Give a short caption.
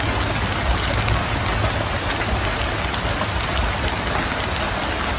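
Light drizzle falling steadily, a fine patter of raindrops on wet ground.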